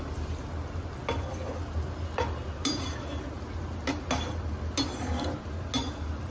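A stainless steel slotted skimmer stirring a thin chickpea curry in a nonstick frying pan, clinking against the pan about nine times at uneven intervals. A steady low hum runs underneath.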